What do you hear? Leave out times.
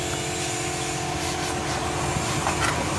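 A steady machine hum with several steady tones.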